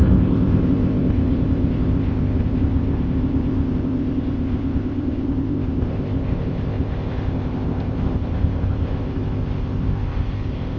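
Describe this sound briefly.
BMW R1250GS boxer-twin engine through an SC-Project aftermarket exhaust at road speed, with wind rushing over the microphone.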